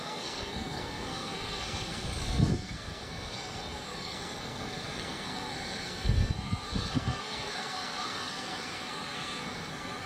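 Steam tank locomotive at the head of a passenger train hissing steam steadily as it stands or moves off slowly. A dull low thump comes about two and a half seconds in and a short cluster of thumps around seven seconds.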